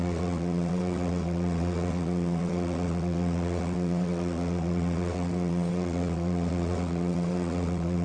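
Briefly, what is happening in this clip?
Steady drone of the chase aircraft's engine, heard from aboard: a low hum with evenly spaced tones above it, holding one pitch throughout.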